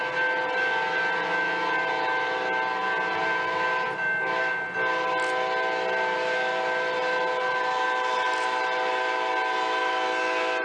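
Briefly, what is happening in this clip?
Diesel locomotive horn sounding long blasts for a grade crossing.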